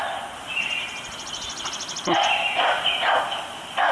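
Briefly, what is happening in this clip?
Dogs barking excitedly in short, high yaps, coming singly and in quick runs of several with brief gaps between.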